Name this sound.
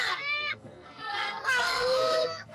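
children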